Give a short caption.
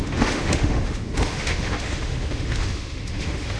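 Mountain bike ridden along a rough forest trail. Wind buffets the microphone over a steady tyre rumble, with frequent knocks and rattles from the bike over bumps.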